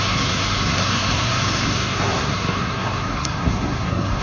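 An engine running steadily with an even low hum, with a soft bump about three and a half seconds in.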